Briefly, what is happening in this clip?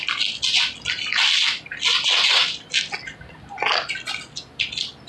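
Light boxing sparring: a run of short scuffs and slaps from sneakers shuffling on asphalt and gloved punches.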